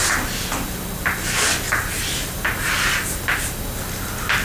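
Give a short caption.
Chalk on a blackboard.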